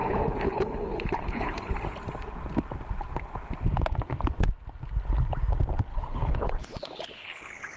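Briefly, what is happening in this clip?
Sea water around a waterproof camera as it goes under and back above the surface while snorkeling.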